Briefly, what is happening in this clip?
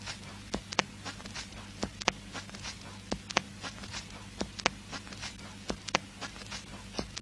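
Vinyl record surface noise from an unmodulated groove between tracks: a steady patter of clicks and pops over faint hiss, with a low steady mains hum underneath.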